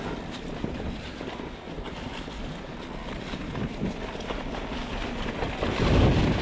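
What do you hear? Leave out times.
Electric mountain bike riding fast down dry singletrack: knobby tyres crunching over fallen leaves and dirt, the bike rattling over bumps, and wind rushing over the camera microphone.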